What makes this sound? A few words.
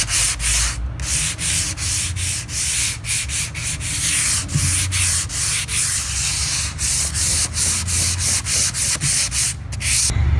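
sanding sponge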